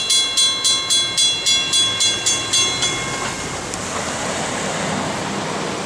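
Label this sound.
crossing bell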